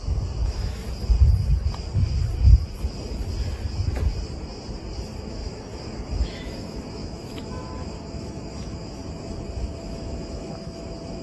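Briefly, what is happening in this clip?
Steady high-pitched drone of cicadas.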